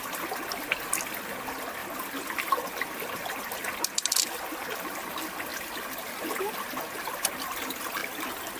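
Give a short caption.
Shallow water trickling steadily over rocks.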